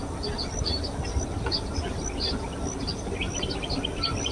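Small birds chirping: many short, high chirps scattered throughout, over a steady low background rumble.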